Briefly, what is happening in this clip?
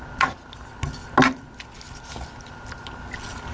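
Spatula knocking and scraping in a nonstick pan of simmering chicken-and-vegetable curry.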